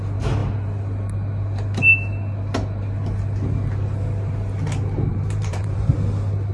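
An elevator key-card reader gives one short, high beep about one and a half seconds in as a room card is held to the car's panel, over a steady low hum of the lift. A few light clicks follow from the button panel and doors.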